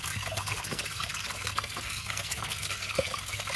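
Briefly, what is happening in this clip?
Water running steadily into a shallow turtle tank from a filter outlet, a continuous trickling and splashing, with a low steady hum underneath.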